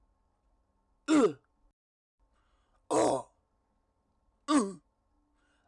Speech > Solo speech
VOXEfrt-Blue Snowball Microphone, CU Grunts, Efforts Nicholas Judy TDC
Grunts and efforts.